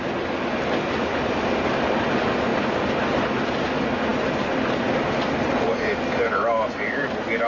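Inside the cab of a 2005 Country Coach Inspire diesel motorhome cruising at highway speed: a steady rumble of tyres, wind and engine, growing slightly louder. A man's voice comes in near the end.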